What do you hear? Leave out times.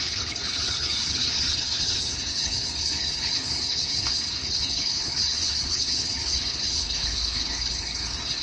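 Wheel loader's diesel engine running steadily as it pushes snow with its bucket, with a steady hiss over it.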